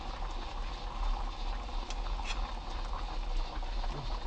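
Spicy red sea bream braise bubbling steadily in a pot on low heat, with a metal ladle clinking once against the pot near the end.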